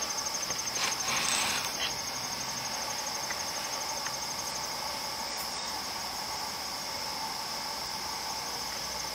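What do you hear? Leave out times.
Crickets chirping in a steady, fast, high-pitched trill.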